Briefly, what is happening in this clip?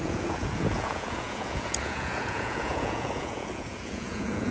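Road traffic rumbling past, with wind buffeting the microphone.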